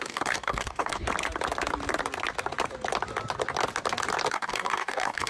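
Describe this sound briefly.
A crowd clapping hands, a dense, uneven patter of claps throughout.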